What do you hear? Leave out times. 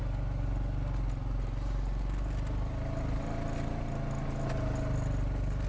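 A motor vehicle's engine running steadily while driving, heard from on board.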